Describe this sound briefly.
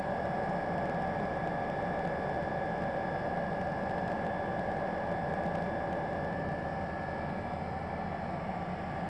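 MBB Bo 105 helicopter in flight, heard from inside the cabin: a steady rumble of the rotor and airframe with the high whine of its twin turboshaft engines running over it.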